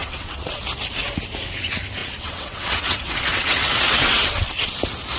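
Rustling and scattered light clicks of a handheld phone being moved about, swelling into a loud rustle about four seconds in.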